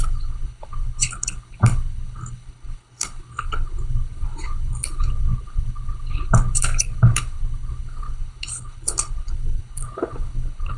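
Sports trading cards handled by gloved hands and set down on a table: scattered light clicks and taps, a few sharper ones spread through, over a faint steady hum.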